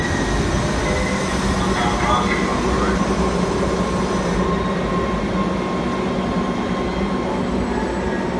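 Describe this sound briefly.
MBTA Red Line subway train arriving at an underground station platform.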